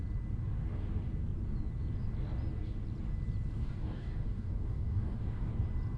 Standing at the pole of the wind energy mill. A motor plane flying across the sky, birds chirping and the movement sound of the mills wings.
Heiderscheid, Windkraftwerk
Am Mast eines Windkraftwerkes. Ein Motorflugzeug fliegt am Himmel, Vögel zwitschern und das Geräusch der sich bewegenden Windrotoren.
Project - Klangraum Our - topographic field recordings, sound objects and social ambiences
Luxembourg, 8 August 2011, 19:03